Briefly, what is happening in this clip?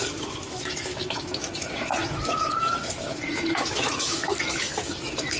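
Wooden ladle serving thick okra curry from a clay pot into a steel bowl: faint wet drips and plops of gravy with scattered light knocks of the ladle against the vessels.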